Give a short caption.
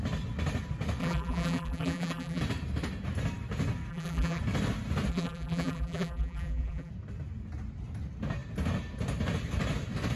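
Freight train of tank cars rolling past at close range, its steel wheels clacking in a steady rhythm over the rail joints and the diamond crossing, with a continuous rumble underneath.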